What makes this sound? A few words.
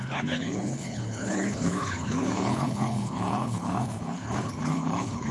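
car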